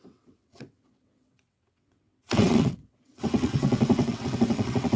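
Cordless drill drilling into a car's steel door frame: a short burst about two and a half seconds in, then a longer run with a rapid pulsing from about three and a half seconds.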